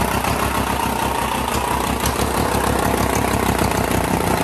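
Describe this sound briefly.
Volkswagen 2.0 TDI BHW four-cylinder unit-injector diesel running on a test stand just after being started.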